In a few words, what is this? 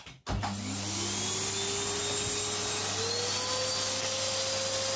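vacuum cleaner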